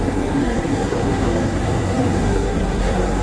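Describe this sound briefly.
Cessna 172R's four-cylinder Lycoming engine and propeller running steadily, heard inside the cabin, with a steady rush of air.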